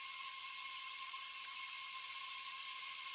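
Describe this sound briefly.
Steady high-pitched whine and hiss of the power inverter and its plugged-in appliances running under about a 300 W load.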